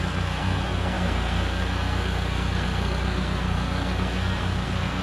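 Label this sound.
engine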